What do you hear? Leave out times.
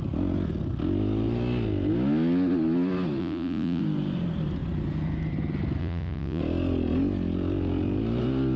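Motocross bike engine revving up and dropping back again and again as it is ridden around a dirt track.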